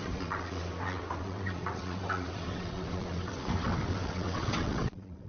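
Gondola lift station machinery running: a steady hum with clicks and rattles, growing louder about three and a half seconds in. It cuts off suddenly about four and a half seconds in, leaving a quieter steady background.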